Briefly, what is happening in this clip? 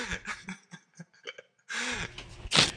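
A person laughing in a run of short, quick syllables.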